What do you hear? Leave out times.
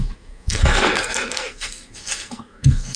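Trading cards being handled at a table: rustling as cards slide over each other, with scattered clicks and a few knocks on the tabletop.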